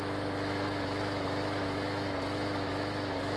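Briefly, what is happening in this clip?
Briggs & Stratton overhead-valve engine on a new push mower starting for the first time.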